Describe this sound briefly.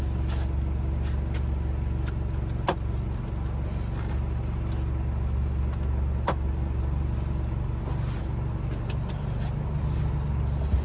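Steady low engine hum, with scattered knocks and clicks as padded bed cushions on wooden frames are lifted and folded down.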